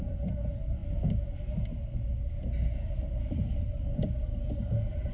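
Low rumble with soft, irregular thumps, picked up through the table by a camera resting on it as someone eats, over a steady hum.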